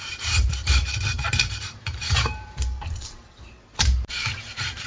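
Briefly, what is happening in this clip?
Chinese cleaver slicing fillets off a sea bass, the blade rasping in repeated strokes along the bones and across the wooden board.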